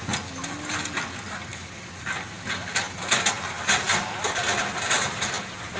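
Crawler excavator's diesel engine running steadily, with frequent sharp clanks and knocks as the bucket works among rocks and soil.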